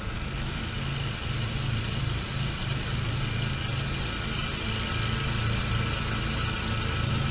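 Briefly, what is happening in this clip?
Great Dane Super Surfer stand-on mower's engine and cutting deck running under load, a steady engine hum that grows gradually louder as the mower approaches.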